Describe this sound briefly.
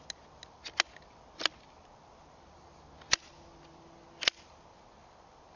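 Aluminium poles of a lightweight folding camp chair frame snapping into their sockets and hubs as it is assembled: about a dozen sharp clicks at irregular intervals.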